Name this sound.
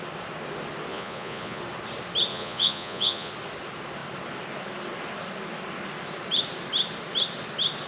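songbird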